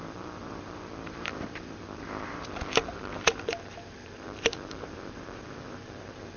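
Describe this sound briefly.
Domestic cat purring steadily.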